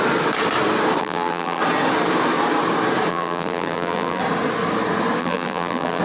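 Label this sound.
fan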